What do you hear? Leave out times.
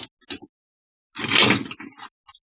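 Small objects clicking and clattering as they are handled and set down on a hard surface: a plastic toy fingerboard and coins. There are a few light knocks.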